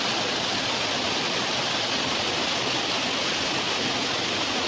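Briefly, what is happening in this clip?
Waterfall water rushing steadily over rock ledges.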